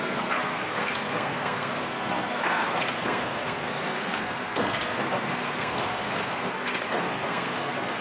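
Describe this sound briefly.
Horizontal flow-pack wrapping machine running steadily: a continuous mechanical whir and hiss with irregular sharp clicks and knocks from its moving parts as trays of buns pass through.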